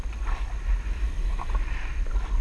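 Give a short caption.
Water lapping and slapping against the hull of a jet ski drifting on a choppy sea, with many small splashes and knocks over a steady low rumble.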